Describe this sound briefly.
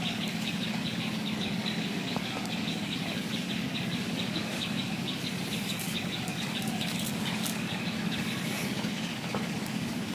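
Outdoor pondside ambience of birds: a rapid high chirping trill that comes and goes.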